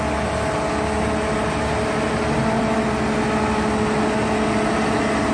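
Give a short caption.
Heavy engines of a transit mixer truck and a KCP KTP 2210 stationary concrete pump running steadily while concrete is fed into the pump's hopper.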